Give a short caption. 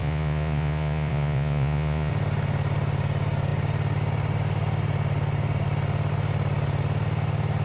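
22 hp Predator V-twin surface-drive mud motor running under way, pushing a jon boat across a lake at a steady throttle.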